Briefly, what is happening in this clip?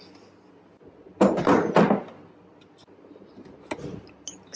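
Clear plastic organiser bins and small supplies being set down in a drawer: a series of short plastic thunks and rattles, separated by silent gaps.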